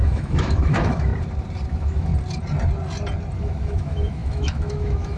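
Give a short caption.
Maruti Omni van's three-cylinder petrol engine running as the van drives a rough dirt track, heard from inside the cabin, with the body rattling and knocking over the bumps.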